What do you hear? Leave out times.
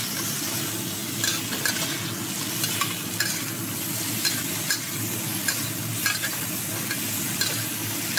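Prawns and vegetables sizzling in a hot carbon-steel wok during a final stir fry, with repeated short scrapes and clicks of the spatula against the wok.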